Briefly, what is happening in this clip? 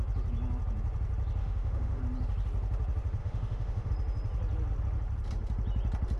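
A Honda CT125 Trail's 125cc air-cooled single-cylinder engine running steadily while the motorcycle is ridden, its quick firing pulses strong in the low end.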